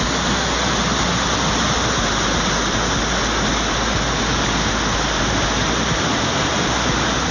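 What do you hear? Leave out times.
Steady, loud rush of a waterfall in full flow, muddy floodwater pouring over rock ledges and churning around boulders.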